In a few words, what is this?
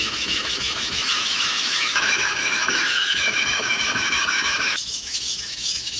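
knife sharpening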